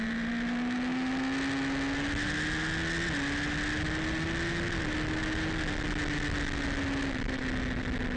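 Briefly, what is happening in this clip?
Sport motorcycle engine, heard from the machine's own fairing, pulling hard on track: the engine note climbs and falls with throttle and gear changes.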